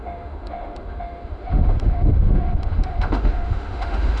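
Level crossing warning bell ringing, a short repeated ding about three times a second, while a JR Kyushu 305 series electric train approaches. The train's rumble and wheel clicks grow louder from about two seconds in.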